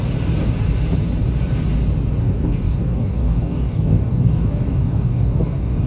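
Steady rumble of a car's engine and tyres on the road, heard from inside the cabin while driving.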